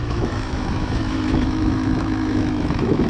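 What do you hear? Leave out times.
KTM XC-W dirt bike engine being ridden hard on a trail, the throttle opened and closed over and over: about a dozen loud bursts of revving, the pitch rising and wavering in each, falling back between them, with rattling and scraping underneath.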